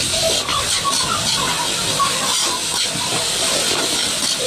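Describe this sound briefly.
Ground meat sizzling in a wok, with a steady hiss. A metal ladle scrapes and taps against the pan in short irregular clicks as the meat is stirred and broken up.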